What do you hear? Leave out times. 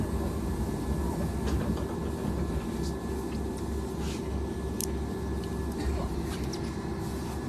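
Commuter train running, heard from inside the carriage: a steady low rumble from the wheels and running gear, with a thin steady whine and a few scattered clicks.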